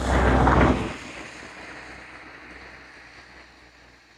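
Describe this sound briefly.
3D-printed multirotor drone in flight.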